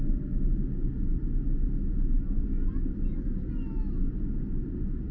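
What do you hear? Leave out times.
Jet airliner cabin noise while taxiing: a steady rumble from the engines at low thrust and the aircraft rolling, with a steady low hum underneath.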